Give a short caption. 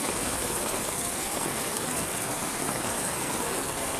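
Heavy rain falling steadily: a dense, even hiss of a downpour on the roofs and waterlogged ground.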